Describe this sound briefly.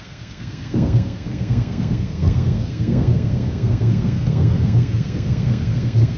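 Thunderstorm.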